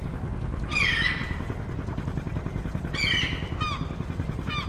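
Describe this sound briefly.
Bird calls.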